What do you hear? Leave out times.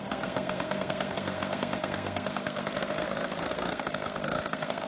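McCulloch Mac 10-10 two-stroke chainsaw pull-started warm without choke.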